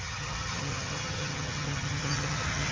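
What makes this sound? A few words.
truck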